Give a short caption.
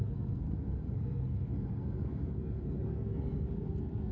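Cummins ISX12 diesel engine of an MCI D4505 coach running under way, heard from inside the passenger cabin as a steady low rumble with road noise.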